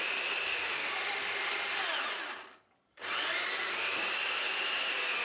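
Mecco 4-in-1 ice crusher blender's chopper attachment running with a high motor whine as it grinds red chillies, shallots and garlic into paste. About halfway through the whine falls away and stops briefly, then the motor spins up and runs again.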